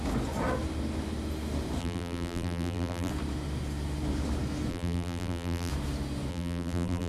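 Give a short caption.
Inside a JR 115-series electric train's motor car while it runs: a steady low rumble with a level motor hum, and a few sharp wheel clacks over rail joints.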